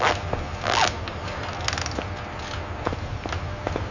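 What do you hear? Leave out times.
Metal mechanisms clicking and clanking irregularly.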